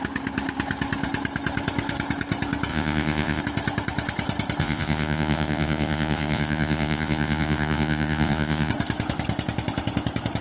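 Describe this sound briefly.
Ford 3600 tractor's three-cylinder engine running steadily under load as it tows another tractor hitched behind it, with an even, rapid firing beat.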